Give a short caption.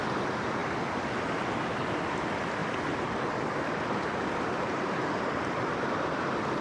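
River rapids rushing over stones close to the microphone: a steady, even rush of white water.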